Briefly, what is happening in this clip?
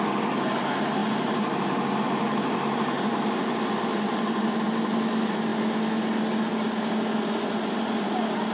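JCB JS140 excavator's diesel engine idling steadily at an even pitch.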